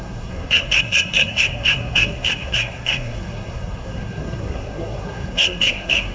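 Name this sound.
kingfisher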